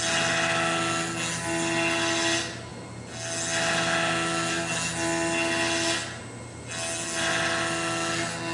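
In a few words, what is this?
CNC milling machine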